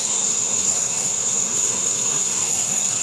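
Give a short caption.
Steady high-pitched chorus of summer insects.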